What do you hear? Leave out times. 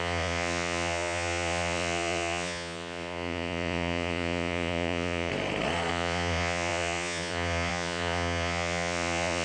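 Small two-stroke string trimmer engine running and being revved up and down repeatedly.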